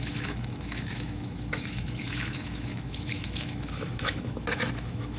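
Water pouring from a plastic watering can onto potted pothos soil, with faint crackling and ticking as the soil soaks it up, over a low steady hum.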